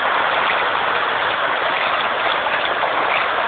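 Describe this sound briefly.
Steady wash of sea surf over shallow water, with a few faint splashes from people wading.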